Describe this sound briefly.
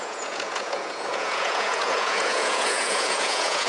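A model Class 158 diesel multiple unit running along garden railway track, making a steady rolling rumble of wheels and motor.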